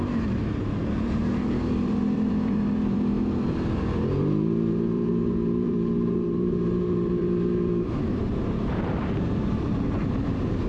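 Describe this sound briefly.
Polaris Sportsman 850 ATV's parallel-twin engine pulling along a dirt trail, its revs climbing and falling several times with the throttle.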